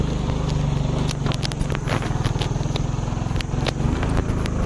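Motorcycle engine running at low, steady revs as the bike rolls over a rough dirt track, with scattered sharp clicks and knocks over it.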